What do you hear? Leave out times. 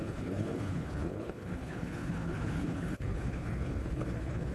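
Motorcycle engine running close up as the bike is ridden, heard from a camera mounted on the bike.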